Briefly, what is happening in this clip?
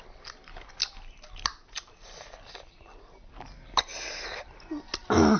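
Close-miked eating of snail curry by hand: wet chewing, lip smacks and mouth clicks as snails are sucked from their shells.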